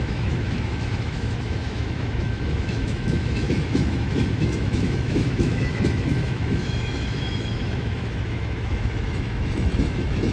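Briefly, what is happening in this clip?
Covered hopper cars of a freight train rolling slowly over a road crossing: a steady rumble with wheel clatter on the rails.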